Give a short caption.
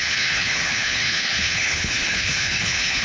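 Shelled corn pouring out of a collapsed grain bin in a steady rushing hiss.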